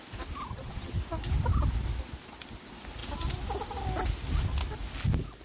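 Kernels being twisted off a dried corn cob by hand: scattered crackling clicks over close rustling and handling rumble, with soft clucking of chickens and a sharp thump near the end.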